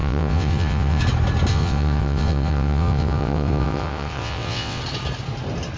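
Vehicle engine running with a steady low rumble, loud for the first four seconds and then easing off.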